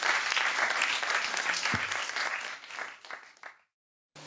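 Live audience applauding, dying away about two and a half seconds in and cutting off abruptly; after the cut, a steady low hum.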